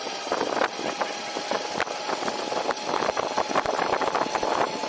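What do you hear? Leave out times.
Continuous riding noise from a personal electric vehicle on the move: rolling, rattling and wind buffeting on the microphone, with a faint steady whine.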